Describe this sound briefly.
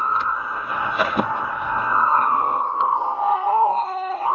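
Fire truck siren sounding a slow wail.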